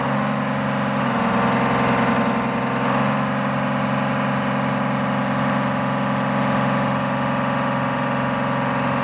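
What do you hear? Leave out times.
Diesel engine of a rough-terrain mobile crane running steadily as it holds a heavy load on its hook.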